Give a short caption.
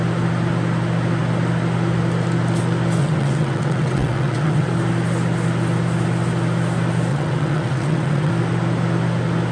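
Laminar flow hood blower running steadily: a low hum of several held tones under an even rush of air.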